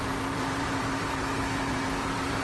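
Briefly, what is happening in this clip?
Steady, loud drone of a ship's engine room: running diesel machinery with a constant low hum.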